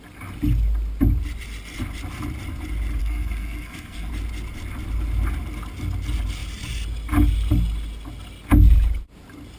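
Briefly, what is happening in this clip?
Low rumble of wind and water around a sit-on-top fishing kayak, broken by several heavy thumps on the plastic hull.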